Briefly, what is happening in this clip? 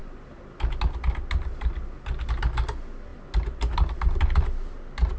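Typing on a computer keyboard: keys clicking in quick, irregular runs.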